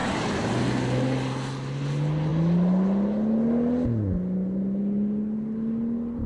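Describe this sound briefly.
BMW 4 Series Gran Coupe's engine accelerating hard as the car drives past.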